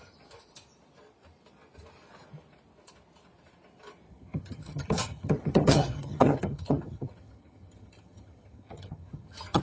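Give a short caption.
Electric drill driving decking screws into the timber frame.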